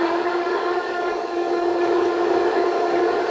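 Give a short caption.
Dash 8 turboprop's engine and propeller running at steady taxi power: a loud, even drone holding one pitch, with a few steady tones over a rushing noise.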